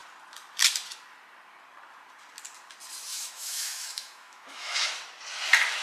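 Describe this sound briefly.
Hand-handling noises at a wooden easel.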